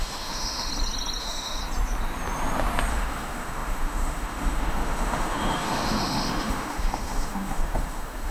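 Outdoor field-recording soundscape: birds trilling in short, fast bursts of high repeated notes over a steady low rumble.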